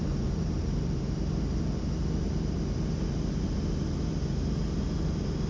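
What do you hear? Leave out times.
Helicopter in steady flight: a constant drone of rotor and engine noise that holds an even pitch and level throughout.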